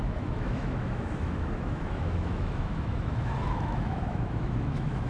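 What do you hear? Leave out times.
Busy city road traffic: a steady rumble of car and bus engines and tyres.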